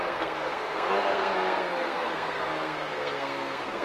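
Peugeot 205 F2000 rally car's four-cylinder engine heard from inside the cabin, over road and wind noise, as the car works through a chicane: the engine note dips, picks up about a second in, then eases down slowly.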